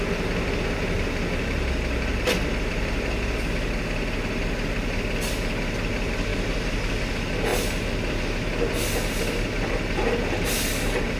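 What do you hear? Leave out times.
Steady rumble of heavy diesel machinery from a large forklift and a semi truck.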